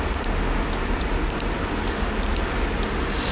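Steady background hiss and low hum with no speech, with faint, irregular high-pitched ticks several times a second.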